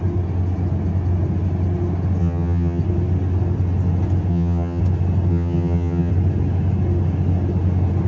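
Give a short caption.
Tractor running under load as it tows a Massey Ferguson 1842S small square baler through wheat straw: a steady heavy engine drone with a faint regular beat from the baler working.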